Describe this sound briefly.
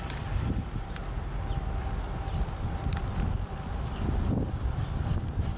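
Wind buffeting the microphone of a camera on a moving bicycle: a loud, steady low rumble, with a faint steady hum above it.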